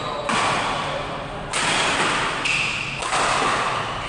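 Badminton rally: rackets strike the shuttlecock three times, about a second and a half apart, each hit sharp and ringing on in a large echoing hall.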